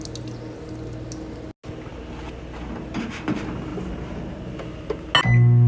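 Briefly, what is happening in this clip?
Kitchen handling sounds: a knife cutting a lime on a plastic cutting board with a few soft taps.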